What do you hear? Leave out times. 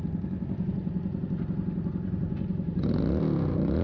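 Modified pulling garden tractor's engine running at a steady low speed.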